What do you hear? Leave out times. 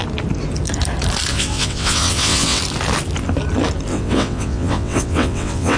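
Close-miked chewing and crunching of crispy battered onion rings, with several louder crunching bites between steady wet chewing clicks.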